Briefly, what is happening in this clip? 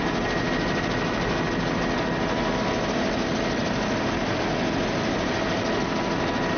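Helicopter in steady forward flight, heard from the front seat with the door off: a loud, even rush of wind and rotor and engine noise, with a steady high whine running through it.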